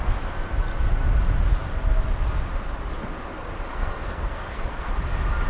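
Jet engines of a China Airlines Airbus A321 rolling out after landing: a steady, rumbling roar with a faint whine in it. Strong wind buffets the microphone with uneven low rumble.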